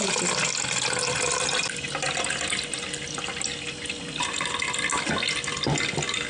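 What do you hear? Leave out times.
Blended watermelon juice being poured through a plastic strainer into a glass jug, splashing and gurgling.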